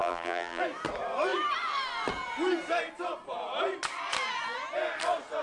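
A group of young men shouting and chanting loudly over one another during a step routine, with several sharp impacts from the stepping at uneven intervals of about a second.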